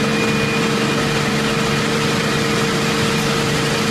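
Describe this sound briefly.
HDPE raffia tape stretching line running in full production, its banks of tape winders and drive motors giving a steady loud mechanical rush with a constant hum.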